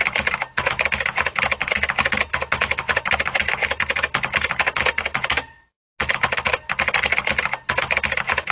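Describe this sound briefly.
Rapid keyboard typing.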